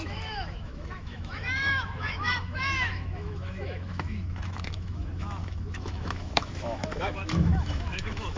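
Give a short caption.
Young children's voices shouting and calling out in several bursts, over a steady low hum.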